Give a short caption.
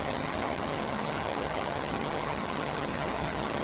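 Shallow rocky river flowing steadily over cobbles and small riffles, a constant sound of running water.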